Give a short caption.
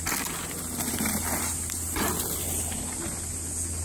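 Mountain bike riding over a dirt trail and a small hump, tyres on dirt.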